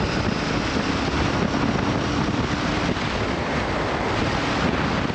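Steady wind rushing over the microphone on a moving motorcycle, with the Bajaj Pulsar NS200's engine running underneath as a faint steady low hum.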